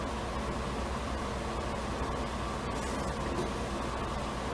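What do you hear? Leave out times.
Steady hiss with a low electrical hum and nothing else: the noise floor of a soundtrack left silent where the original audio, brazing torch included, was removed.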